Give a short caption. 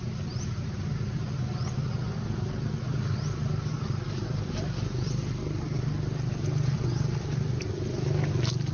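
A steady low engine hum.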